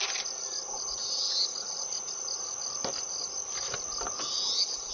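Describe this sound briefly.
Steady high-pitched drone of an insect chorus.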